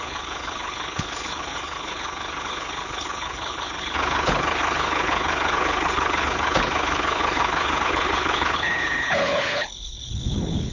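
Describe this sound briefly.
A motor running steadily.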